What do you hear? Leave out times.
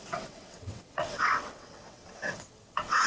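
Square-notch trowel scraping across wet epoxy on a board, a few faint, separate scrapes and rubs.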